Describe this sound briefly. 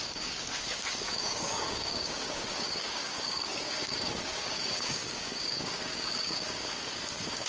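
Wood fire crackling under a clay griddle of grilling chicken wings.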